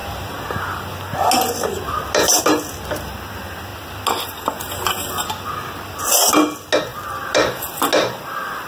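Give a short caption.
A spoon scraping dry-roasted grated coconut out of a metal pan and knocking it into a stainless steel mixer-grinder jar, giving scattered clinks and scrapes of metal on metal.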